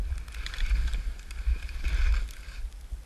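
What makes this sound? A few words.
skis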